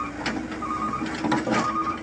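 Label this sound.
excavator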